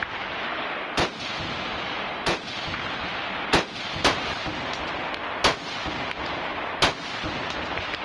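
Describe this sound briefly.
Semi-automatic rifle shots, about two dozen.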